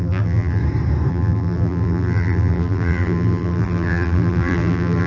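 Crows cawing: a series of short caws, one about every half second, starting about two seconds in, over a low steady rumble.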